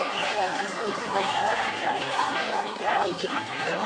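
A small football crowd chattering and calling out, many voices overlapping, with no one voice standing out.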